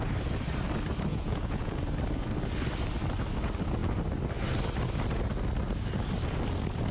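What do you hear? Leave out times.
Heavy wind noise buffeting the camera microphone on a motorcycle at highway speed, with the bike's engine and tyre noise running underneath.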